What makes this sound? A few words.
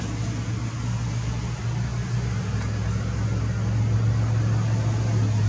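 motor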